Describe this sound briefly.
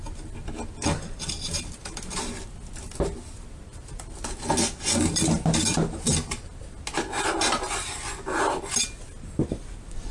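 A steel rule scraping and clinking against the seam of an electric scooter's deck and footplate, chipping away old sealant: irregular scrapes and taps.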